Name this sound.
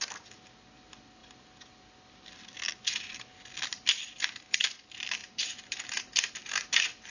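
scissors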